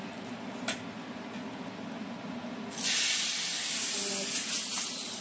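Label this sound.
frying pan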